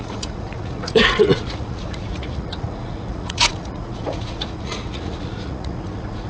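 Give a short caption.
Handling noises aboard a small fishing boat as tackle is worked by hand.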